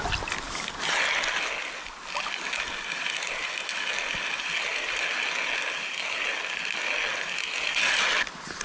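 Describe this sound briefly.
Steady rushing of river water flowing through a trout stream.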